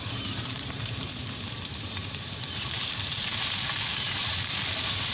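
Sliced bell peppers and onions sizzling in hot grapeseed oil in a cast iron skillet. The sizzle grows louder about two and a half seconds in, as a wooden spatula stirs the vegetables.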